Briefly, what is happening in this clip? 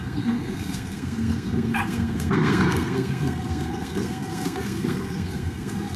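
Small puppies whimpering and yelping in short rising cries while being held and handled by a monkey.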